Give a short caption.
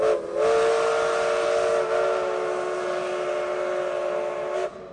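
Steam locomotive chime whistle, several notes sounding together as a chord: two short toots.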